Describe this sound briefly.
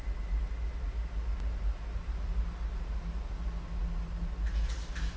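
Steady deep rumble, a low drone that holds at one level, with a faint hum above it.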